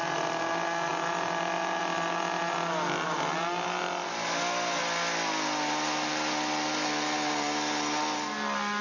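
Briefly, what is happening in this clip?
Gasoline two-stroke ECHO chainsaws running and carving into wood. The engine note rises and falls often as throttle and cutting load change, sometimes wavering as the chain bites.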